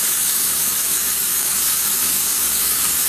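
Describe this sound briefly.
Beef burger patties sizzling steadily in a hot ridged grill pan.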